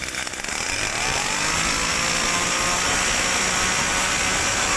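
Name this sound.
brush cutter engine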